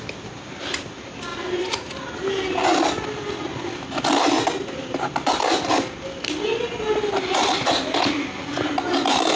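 A bottle gourd being peeled and cut by hand: irregular scraping and slicing strokes, with faint voices behind.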